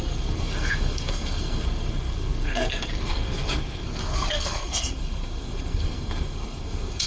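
Light metallic clinks and scrapes as a thin sword blade is drawn out of the throat and handled, with a sharp click near the end, over a steady low room hum.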